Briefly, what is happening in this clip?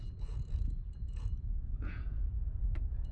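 Spinning fishing reel working during the fight with a hooked tarpon, clicking and whirring in short bursts a few times, over a steady low rumble of wind on the microphone.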